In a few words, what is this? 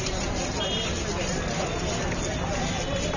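vehicle horn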